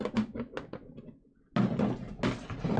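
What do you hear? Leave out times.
Metal card tin and its lid clattering as they are handled and set down on a table: a few sharp knocks.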